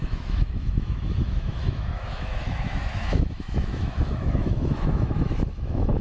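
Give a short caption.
Radio-controlled model jet flying overhead: a continuous rushing engine whine that swells and fades as it passes, over an uneven low rumble.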